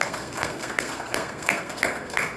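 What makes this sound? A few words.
clapping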